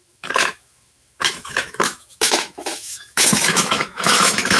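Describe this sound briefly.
Metal cutlery and kitchen utensils clattering and clinking as someone rummages through them for a clean one.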